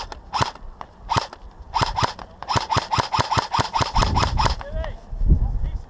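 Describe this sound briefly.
Airsoft rifle firing.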